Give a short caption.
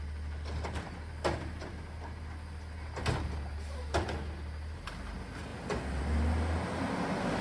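Autocar ACX garbage truck with a Heil front-loader body and Curotto Can arm.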